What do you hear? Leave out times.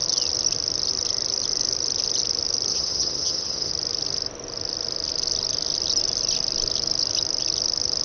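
Common grasshopper warbler (Locustella naevia) reeling.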